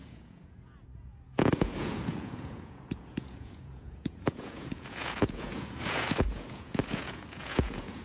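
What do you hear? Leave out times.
Aerial fireworks display: shells bursting overhead with sharp bangs at irregular intervals, heavy single bangs between dense clusters of quick cracks.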